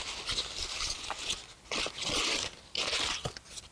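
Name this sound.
paper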